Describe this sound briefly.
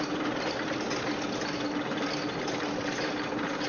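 Hand-cranked geared forge blower running steadily: a continuous whirring hum with light gear clatter as it forces air into a freshly lit coal fire.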